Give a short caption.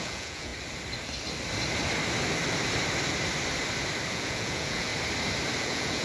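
Sea surf breaking and washing up the beach.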